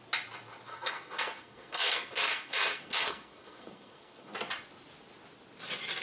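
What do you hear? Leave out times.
Metal hand tools clinking and scraping as wrenches are handled on the shock-absorber bolts, in irregular strokes.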